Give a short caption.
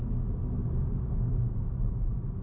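A car being driven, with a steady low rumble of engine and road noise.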